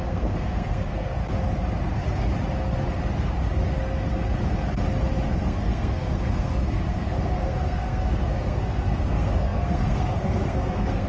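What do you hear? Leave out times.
Steady in-cab noise of a 2012 Peterbilt semi truck cruising at highway speed: the low drone of its Paccar diesel engine mixed with road and wind noise, with a thin steady whine over it.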